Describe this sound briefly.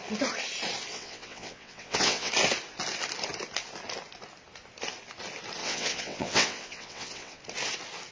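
Plastic garment bags crinkling and rustling in uneven bursts as they are handled on a table.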